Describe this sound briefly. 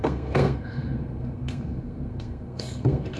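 Plastic Lego bricks being handled: several sharp clicks and knocks as the bricks are pulled apart, pressed together and set down on a wooden tabletop.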